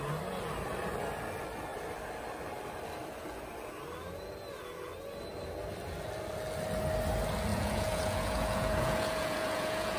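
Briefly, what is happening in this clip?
Electric motors of a 3D-printed RC snowcat with a snowblower running, a steady whine that glides up and down in pitch with the throttle, over a steady rush of snow being blown.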